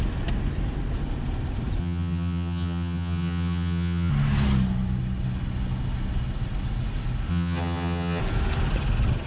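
Motor vehicle on the move: a steady low engine and road rumble, with a brief whoosh about four and a half seconds in.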